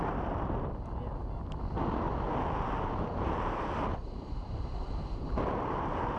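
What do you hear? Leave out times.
Loud wind buffeting an action camera's microphone in paraglider flight.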